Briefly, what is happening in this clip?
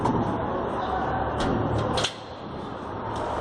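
Tennis rally on a clay court.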